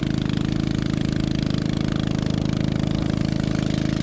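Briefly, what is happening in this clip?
Small engine running at a steady speed with a rapid, even pulse.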